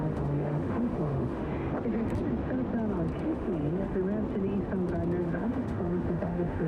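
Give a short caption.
A voice talking without a break from the car radio, a broadcast report, over steady road and tyre noise inside a car on a wet highway.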